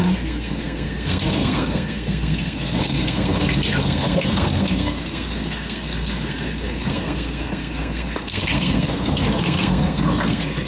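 Kitchen tap running into a stainless steel sink, the stream splashing over hands and emptied eggshells as they are rinsed out. The splashing grows louder and softer several times as the shells are moved in and out of the stream.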